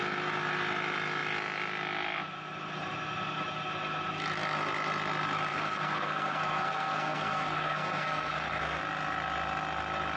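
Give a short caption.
Table-mounted electric wood planer running steadily, its cutter head planing boards as they are fed through.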